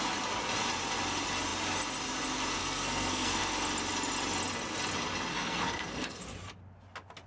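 Handheld power tool running steadily against the old car's steel body panel, loud and even, then stopping abruptly about six seconds in, followed by a few light clicks and knocks.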